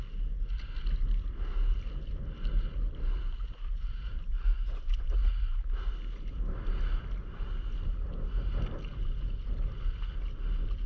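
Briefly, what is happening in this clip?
Wind on the microphone making a steady low rumble, with water lapping and sloshing around a stand-up paddleboard as it moves along on the sea.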